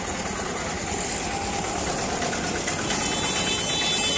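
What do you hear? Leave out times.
Busy street traffic: auto-rickshaw, scooter and motorcycle engines running amid crowd chatter.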